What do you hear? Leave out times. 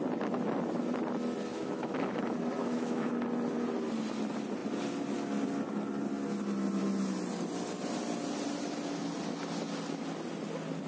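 Small motorboat's engine running under way over a steady rush of wind and water.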